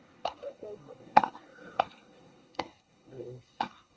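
Badminton rackets striking a shuttlecock in a rally, five sharp pocks a little under a second apart, the loudest about one and a half seconds in.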